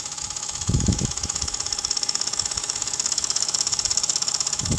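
Mamod live-steam model engine running, its exhaust giving a fast, even beat with a steady hiss. A brief low rumble comes about a second in and again near the end.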